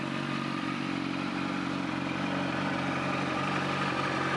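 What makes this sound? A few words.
motorcycle exhaust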